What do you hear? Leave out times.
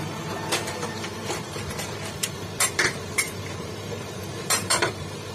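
Rotary pizza cutter clinking and scraping against a metal serving tray as a pizza is sliced: a string of sharp metallic clicks.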